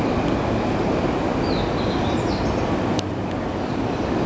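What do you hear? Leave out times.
Steady low rumble of railway noise in a busy station, with a few sharp clicks and faint high chirps over it.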